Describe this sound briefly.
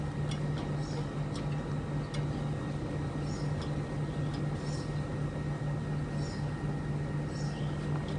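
Panasonic R22 split air conditioner's outdoor unit running with a steady low hum from its compressor, which is working while refrigerant is charged in; a few faint ticks.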